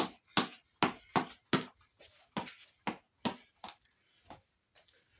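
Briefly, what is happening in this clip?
A boxing reflex ball on a headband's elastic cord being punched.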